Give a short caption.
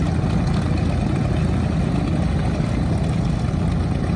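North American B-25 Mitchell's two Wright R-2600 radial piston engines idling steadily after start-up, a loud, low, unbroken engine sound.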